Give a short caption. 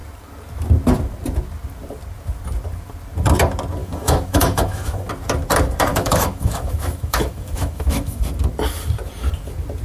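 Chrome dishwasher tailpiece and plastic slip nuts being fitted to a sink drain by hand.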